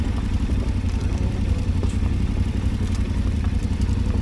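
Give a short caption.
Motorcycle engine running steadily at a low, even pitch while riding, with faint voices at times.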